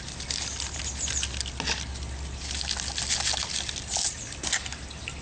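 Potting soil poured from a plastic Solo cup into another cup: a light, irregular patter and rustle of falling soil, with a few sharper clicks.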